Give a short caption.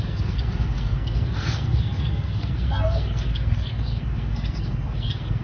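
A sheep drinking from a water tub, with short ticking sounds throughout. Birds chirp now and then.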